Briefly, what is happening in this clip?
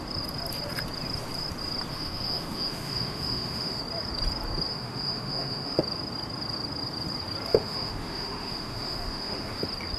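Crickets chirping faintly in a continuous high trill, with soft clicks and rustles from people eating by hand during the first two-thirds.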